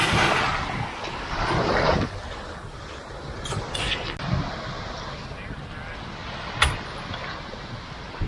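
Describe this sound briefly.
Wind rumbling on the microphone at the water's edge.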